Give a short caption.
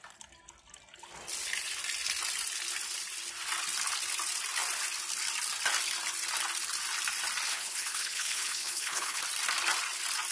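Water pouring and splashing into an aluminium plate of cut murrel fish pieces as a hand rinses them.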